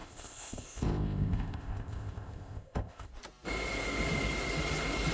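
Dyson cordless stick vacuum running in bursts. A rushing burst lasts from about a half to two and a half seconds in. After a brief pause, the vacuum cuts in again abruptly about three and a half seconds in and runs steadily with a high motor whine.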